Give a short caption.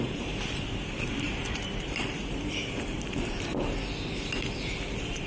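Metal spoon stirring a thick flour batter in a glass bowl.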